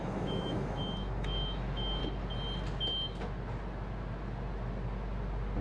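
Steady hum and rumble of a KTM Komuter electric train's interior while it stands at a station, with a run of six short high beeps, about two a second, in the first half: the door-closing warning. A few sharp clicks come in among the beeps.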